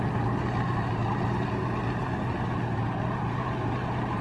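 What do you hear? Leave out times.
Mercury 65-horsepower outboard motor running steadily at cruising speed with an even hum, growing slightly fainter as the boat moves away.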